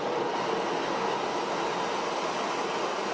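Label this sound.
jet engine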